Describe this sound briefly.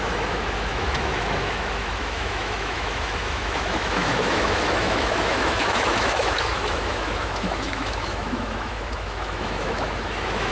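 Shoreline ambience of wind and lapping water on calm bay water.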